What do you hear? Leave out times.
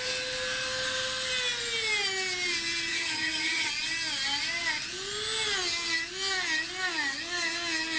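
Dremel rotary tool with a sanding drum, running as the drum sands a wooden CO2 dragster body.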